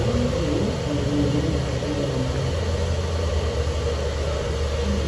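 A steady low mechanical hum with hiss, and one faint click about five seconds in.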